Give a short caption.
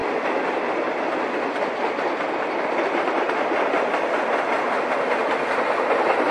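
Freight train of boxcars and tank cars rolling past.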